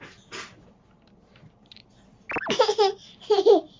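Toddler laughing: a couple of short breathy giggles, then two louder bouts of laughter in the second half.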